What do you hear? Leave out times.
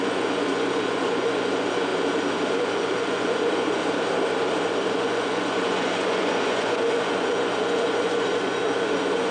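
Diesel 'Tin Hare' rail motor under way: steady engine drone mixed with wheel and rail noise as it runs along the track.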